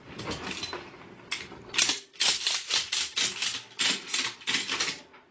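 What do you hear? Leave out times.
Strap webbing rustling with a couple of single metal clicks as the ratchet strap's hook is set.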